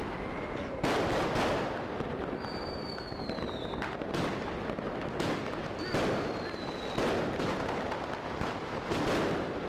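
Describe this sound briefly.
A professional fireworks display heard at close range from the firing site.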